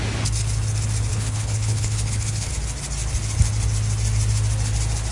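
Seasoning sprinkled onto a raw tomahawk ribeye and cutting board, the grains landing as a dense fine high patter from about half a second in, after a brief rub of a gloved hand on the meat. A steady low hum runs underneath, and there is one small knock past the middle.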